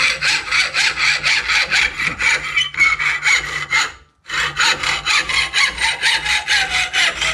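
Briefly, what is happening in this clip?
Hacksaw cutting a thin metal strip clamped in a bench vise, with steady back-and-forth strokes.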